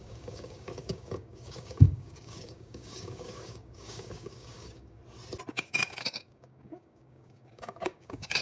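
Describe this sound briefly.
Plastic twist-type chicken shredder being turned back and forth over a cooked chicken breast: a rasping, scraping grind of the plastic lid turning on its base, with several sharp plastic knocks and clicks along the way.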